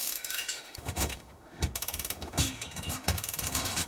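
Socket ratchet clicking quickly as M10 bolts are turned to fix an under-floor LPG tank bracket. From about a second in, the clicking is broken by irregular metallic knocks and clunks.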